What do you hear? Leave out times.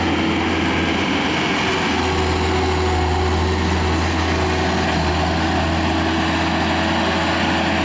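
John Deere 320 skid steer loader's 66 hp turbo diesel engine running steadily, with a constant low hum and a steady whine over it.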